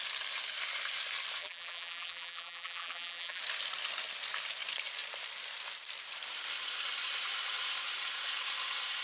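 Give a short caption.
Flour-breaded frog legs frying in hot vegetable oil in a cast-iron skillet.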